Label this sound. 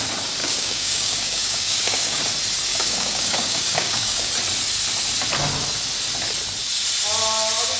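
steam engine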